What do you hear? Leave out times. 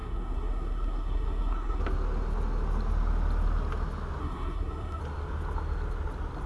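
Steady low rumble and hiss.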